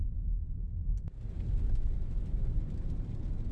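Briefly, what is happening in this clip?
Cabin noise inside a Nissan Serena minivan driving on a wet road: a steady low rumble of engine, tyres and wind.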